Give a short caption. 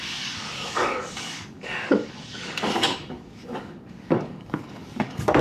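A man gasping and sobbing in ragged, uneven breaths.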